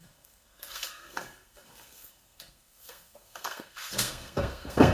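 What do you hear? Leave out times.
Handling noises.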